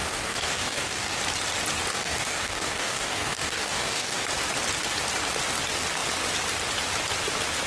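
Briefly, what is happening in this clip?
Steady rain falling on a surface: an even hiss with many separate drops ticking through it.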